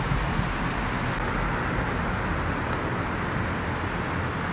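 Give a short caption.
Steady outdoor background noise: an even hiss and low rumble with no distinct events and no speech.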